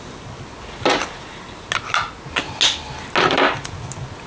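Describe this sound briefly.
Catrice metallic lipstick's cap being snapped on and pulled off its gold case.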